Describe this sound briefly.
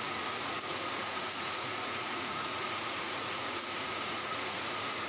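Steady, loud whirring of a running motor with rushing air.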